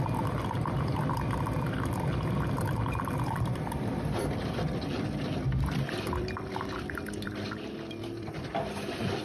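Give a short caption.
Keurig K Duo Plus single-serve brewer pouring a thin stream of coffee into a tall ceramic mug: a steady trickle of liquid over the machine running.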